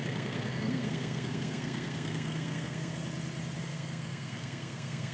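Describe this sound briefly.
Ford Ranger race truck's 347 small-block Ford V8 on a chassis dyno.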